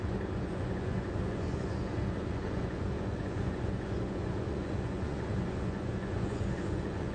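Dongfeng DF5 diesel locomotive running: a steady, unbroken low rumble.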